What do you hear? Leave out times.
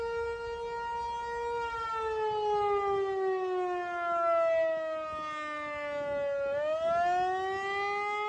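Federal Signal 508 outdoor warning siren sounding the attack tone in a scheduled test.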